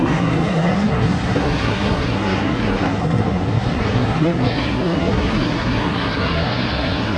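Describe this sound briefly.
Yamaha YZ144 two-stroke motocross bike's engine revving hard, its pitch rising and falling again and again as the rider works the throttle.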